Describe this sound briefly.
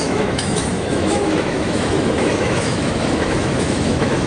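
Double-stack container train rolling past at speed: steady wheel-on-rail noise.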